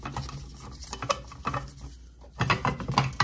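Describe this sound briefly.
A screwdriver working a screw out of a Singer 500J sewing machine's top cover.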